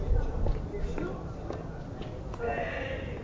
In the night. The sound of a group of young people strolling by singing and shouting enjoying themselves. A car passing by.
international city scapes - topographic field recordings and social ambiences